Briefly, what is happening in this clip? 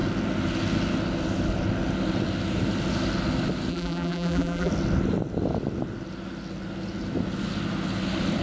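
John Deere tractor pulling a Bednar MZ 6000 trailed mulcher through pasture grass. The engine and the spinning mulcher rotors make a steady, even drone.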